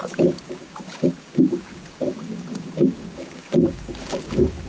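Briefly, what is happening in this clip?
Small waves slapping against the hull of a small fishing boat, with many irregular knocks.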